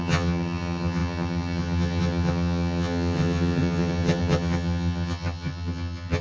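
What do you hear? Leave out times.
Street traffic.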